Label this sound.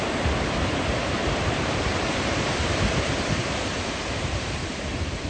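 ocean waves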